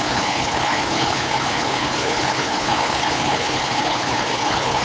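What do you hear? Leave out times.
Steady whir of an electric fan or blower, with a constant hum of a few fixed tones, unchanging throughout.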